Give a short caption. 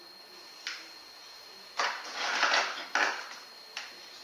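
A cat tussling with a toy mouse on a tiled floor: short bursts of scuffling noise.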